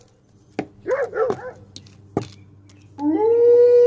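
Two short rising-and-falling yelps about a second in and a couple of sharp clicks. Then, about three seconds in, a long, steady wolf-style howl starts and holds one pitch.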